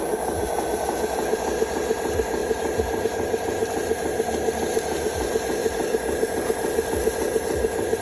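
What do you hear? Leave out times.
Radio-controlled model truck running, its small motor and gears making a steady rattling buzz.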